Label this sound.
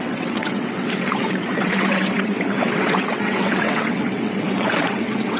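ambience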